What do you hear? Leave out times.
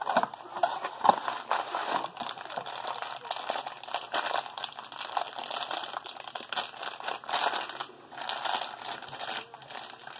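Funko Mystery Minis blind-box packaging crinkling and tearing as it is opened by hand.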